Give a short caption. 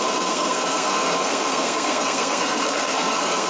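Vertical milling machine with an end mill cutting a metal workpiece held in a vise.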